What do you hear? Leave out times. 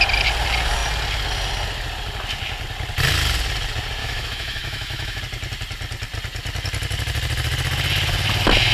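Ducati GT1000's air-cooled L-twin engine on the move.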